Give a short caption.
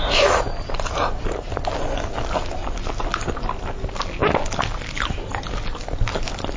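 Fingers mixing soft, starchy rice and mashed potato on a plate, making small wet squishes and sticky clicks close to the microphone.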